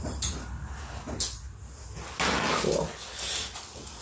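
Handling noises from eating a seafood boil at the table: a few light clicks, then a louder crackling rustle about two and a half seconds in, as crab shells and paper napkins are worked.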